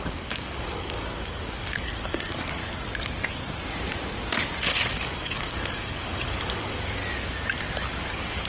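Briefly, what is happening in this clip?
Live water snakes dropped and pushed into a wok of hot water: scattered splashes and sloshes.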